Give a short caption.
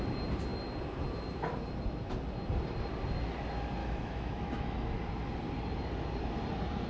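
Steady aircraft noise on an airport apron: a constant high whine and a lower hum over a heavy rumble.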